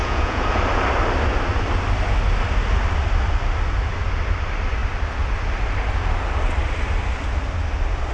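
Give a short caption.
Airbus A330-343 jetliner with Rolls-Royce Trent 700 engines on its takeoff roll at full thrust.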